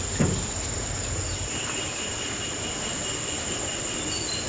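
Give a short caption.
Steady high-pitched chirring of insects, with a few scattered knocks of stones being worked into wet mortar.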